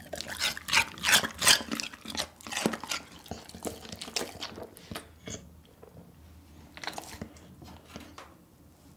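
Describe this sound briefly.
Golden retriever crunching and chewing pieces of raw cucumber.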